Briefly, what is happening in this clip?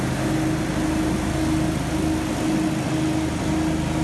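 Hurricane stand-on leaf blower running steadily, its engine hum under a steady whine from the blower fan, as it blows a mat of wet leaves.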